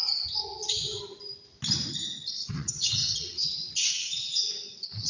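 Basketball dribbled on a hardwood gym floor: a run of bounces, roughly one a second and not quite even, with sneakers squeaking on the court between them.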